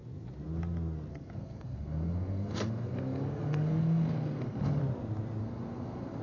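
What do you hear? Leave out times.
VW Gol G3 engine heard from inside the cabin as the car pulls away.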